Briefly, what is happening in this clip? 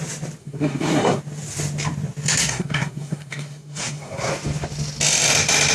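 Irregular rustling and handling noises over a steady low hum.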